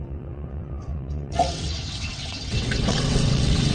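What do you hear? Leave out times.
Broth sloshing as a long metal ladle stirs it in a large aluminium pot over a wood fire.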